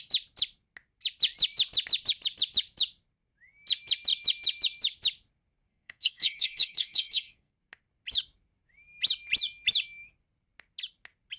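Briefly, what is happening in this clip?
Bar-winged prinia (ciblek) singing: repeated short phrases of rapid-fire high notes, many opening with a held, lower whistled note, with pauses between phrases.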